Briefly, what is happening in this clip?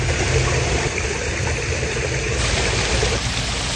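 Steady rush of running water, as from a backyard pool's rock waterfall, that changes in level at each cut.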